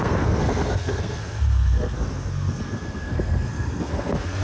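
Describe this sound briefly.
Can-Am Maverick 1000 side-by-side's V-twin engine running under throttle through sand dunes, its pitch rising and falling as the driver works the throttle, heard from inside the open cab with wind noise.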